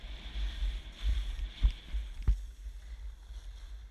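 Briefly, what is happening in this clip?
Skis carving and scraping down packed snow, with wind rumbling on the body-worn camera's microphone and several low thumps as the skis ride over bumps.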